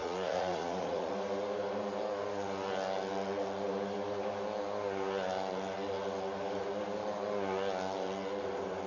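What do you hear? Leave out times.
Motorcycle engines running hard as the bikes circle the wall of a wooden well-of-death drum.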